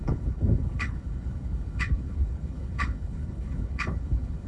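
Recorded clock ticking played through Creative Pebble V3 desktop speakers: sharp, even ticks once a second, faint overall. A few soft low knocks just at the start.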